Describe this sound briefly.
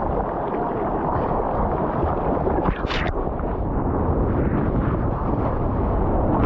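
Continuous rush of sea water and wind on a waterproof action camera held at the water's surface, with short splashes against the housing.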